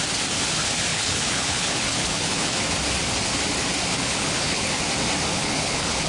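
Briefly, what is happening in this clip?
Steady rush of flowing river water.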